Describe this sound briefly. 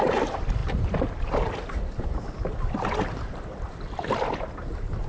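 Strong sea wind buffeting the microphone in a steady low rumble, with irregular surges of water sloshing against a small boat's hull.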